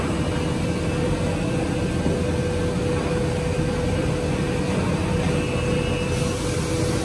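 Steady drone of woodworking CNC machinery running, with a constant mid-pitched hum over a rushing air noise from the dust extraction; the hiss brightens about six and a half seconds in.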